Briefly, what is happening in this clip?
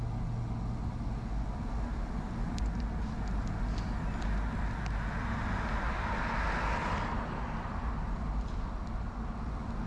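Street traffic heard from a moving bicycle over a steady low rumble.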